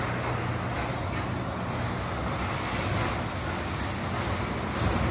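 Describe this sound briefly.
Sectional garage door opening on a LiftMaster 8155 opener: the opener runs and the door's rollers rumble along the tracks in a steady, loud rolling noise with a low hum. The rollers are worn ones that the installer calls terrible.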